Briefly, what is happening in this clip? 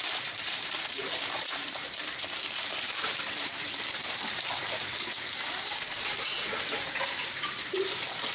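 Water with greens and an egg bubbling and sizzling in a wok as it comes to the boil, with many small crackles and pops.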